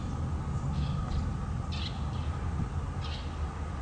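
Small birds chirping outdoors: about six short, high chirps scattered through a few seconds, over a low steady rumble.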